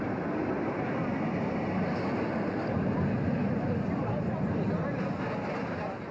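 Dense crowd chatter: many people talking at once, blending into a steady murmur with no single voice standing out.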